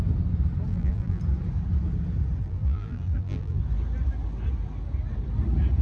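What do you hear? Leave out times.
A vehicle engine running steadily at low revs, a deep hum that shifts slightly a few times.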